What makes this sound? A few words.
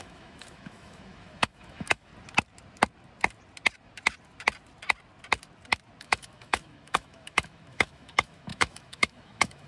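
batoning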